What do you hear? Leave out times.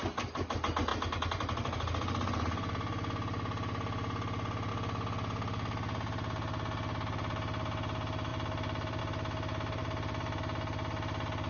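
Yanmar NFAD7-L single-cylinder diesel engine starting.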